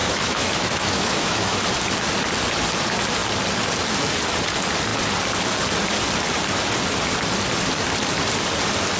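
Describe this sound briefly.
Gentle rain falling steadily: an even hiss of many small drops that keeps up without pause.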